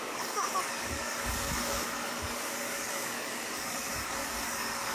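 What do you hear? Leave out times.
Handheld hair dryer running steadily on its lowest, cold setting, an even whoosh of air with a faint motor hum.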